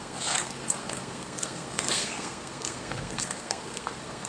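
Soft eating sounds: chewing, with scattered small clicks and scrapes of a plastic spoon against a plastic takeout container.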